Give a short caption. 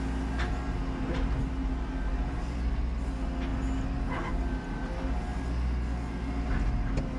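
Menzi Muck M335 walking excavator's diesel engine running steadily under hydraulic load as the boom is worked, heard from inside the cab. A few short sharp knocks sound over the drone.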